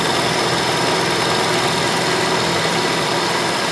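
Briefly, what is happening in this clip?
Milling machine spindle running steadily while an end mill cuts a pocket in a block of white HDPE marine board (Starboard), with a steady motor hum and a faint high whine over the cutting noise.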